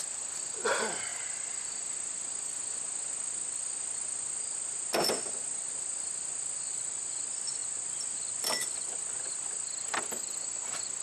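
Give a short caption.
A few short knocks over a steady high insect trill.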